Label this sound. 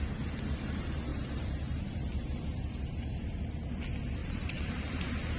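sea waves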